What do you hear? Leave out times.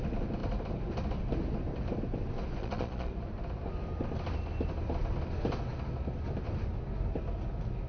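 Inside a double-decker bus under way.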